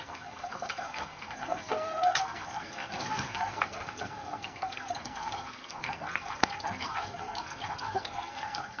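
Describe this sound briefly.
Boris Brown hen sitting in a straw nest box before laying her first egg, giving a few soft, low, wavering calls.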